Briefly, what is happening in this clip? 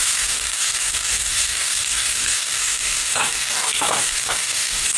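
Oil sizzling in a non-stick wok as onions and masala fry.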